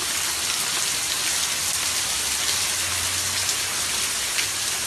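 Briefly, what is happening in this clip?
Steady heavy rain falling on a concrete yard and leafy shrubs: a dense, even hiss full of fine drop ticks.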